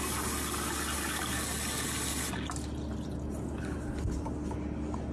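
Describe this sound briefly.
Kitchen tap running a stream of water into a glass mug.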